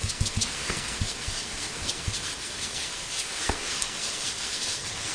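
Small ink pad dabbed and rubbed onto a paper die-cut bell to colour it with ink: a quick run of soft taps through the first two seconds or so, then sparser taps and light rubbing of paper.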